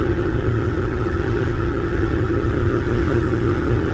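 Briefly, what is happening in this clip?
Gyroplane engine and propeller droning steadily in cruise flight, holding one pitch throughout, with a deep fluttering rumble underneath.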